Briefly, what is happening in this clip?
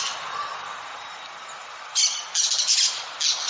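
Amazon parrot squawking.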